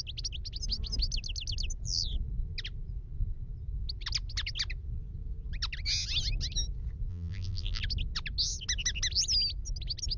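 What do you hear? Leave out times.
European goldfinch and common linnet songs set against each other.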